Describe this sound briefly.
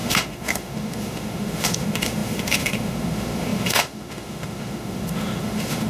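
Handling noise.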